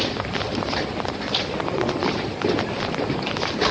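Footsteps and a luggage trolley rolling over a hard terminal floor, a stream of irregular light steps and clicks, with a sharper knock near the end.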